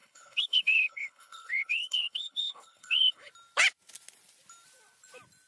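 A person whistling a short wavering tune in clear high notes, followed about three and a half seconds in by a single sharp, loud click.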